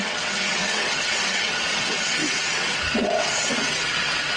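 Electric motor of a small wood lathe running steadily, with the hiss of a hand chisel cutting the spinning wood.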